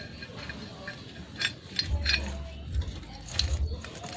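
Motorcycle drive chain being fitted by hand over the rear sprocket: a few separate sharp metallic clinks as the links meet the sprocket teeth, with low handling thumps.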